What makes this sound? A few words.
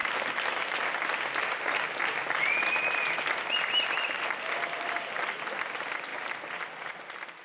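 applause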